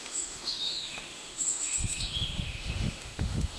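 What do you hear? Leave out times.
Forest birds chirping and calling in short phrases.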